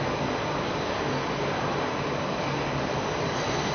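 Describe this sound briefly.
Stockholm C14 metro car standing at the platform with its doors open: a steady low hum from the train's onboard equipment, with several thin, steady high-pitched whining tones over it and a few faint clicks.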